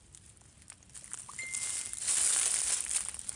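Footsteps crunching through dry leaf litter, with fronds and brush rustling against the camera. Quiet at first, the crackling comes in about one and a half seconds in, in two spells.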